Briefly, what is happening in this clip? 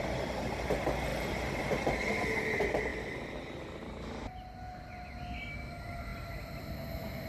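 A nordbahn electric multiple unit runs past close by.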